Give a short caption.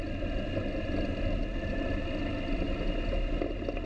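ATV (quad) engine running steadily under way along a rough dirt trail, with a heavy low rumble.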